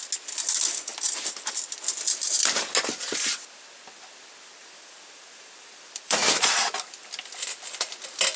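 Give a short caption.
Scraping and rustling of hand work with wood.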